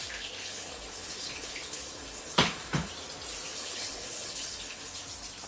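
Breaded chicken thighs sizzling and crackling in hot vegetable oil in a cast iron skillet, a steady hiss dotted with small pops. About halfway through, two loud knocks come half a second apart.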